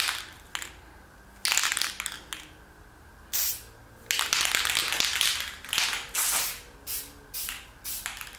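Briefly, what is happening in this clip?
An aerosol can of Testors flat black spray enamel hissing in a series of bursts.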